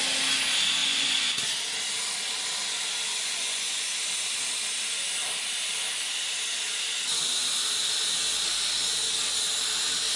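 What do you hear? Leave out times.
Plasma cutter hissing steadily as it cuts through a steel frame cross member.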